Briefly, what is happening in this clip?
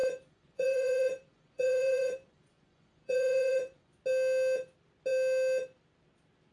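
Fire alarm sounding a low-frequency Temporal-3 evacuation tone.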